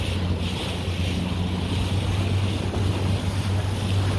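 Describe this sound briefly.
Motorboat engine running with a steady low drone, with water rushing along the hull and wind buffeting the microphone.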